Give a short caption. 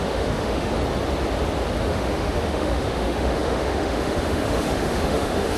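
Steady rush of a shallow, stony river flowing over rocks, an even, unbroken hiss of running water.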